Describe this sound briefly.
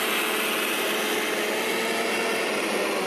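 Radio-controlled model vehicle running: a steady engine-like hum whose pitch wavers up and down as it drives.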